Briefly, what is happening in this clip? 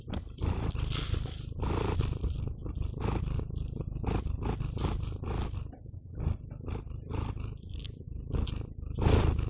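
Domestic cat eating from a hand, chewing and smacking in quick irregular bursts over a steady low rumble.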